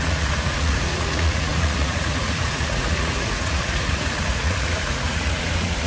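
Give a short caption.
Fountain jets splashing steadily into a pool: an even hiss of many small streams of falling water.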